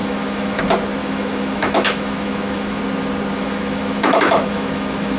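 Clicks of the CEREC unit's trackball buttons: single clicks about one and two seconds in and a quick run of clicks near the end, over a steady low electrical hum.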